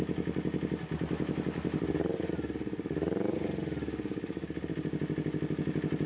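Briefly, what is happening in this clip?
Kawasaki Ninja sport bike's engine running through an aftermarket Akrapovič-branded slip-on muffler.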